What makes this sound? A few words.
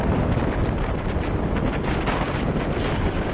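wind noise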